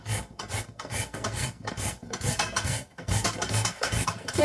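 A carrot being grated on a flat hand grater, with quick rasping strokes about four a second.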